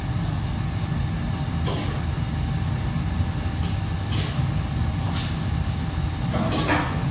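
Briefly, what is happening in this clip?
Restaurant kitchen ambience: a steady low rumble with a faint constant hum, broken by scattered clinks and clatters of metal utensils and pots.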